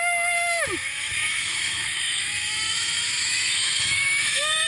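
Zip-line trolley pulleys running along a steel cable, a steady hiss of rushing air with a faint whine that climbs slowly in pitch as the rider speeds up. A held whoop sounds at the start and again near the end.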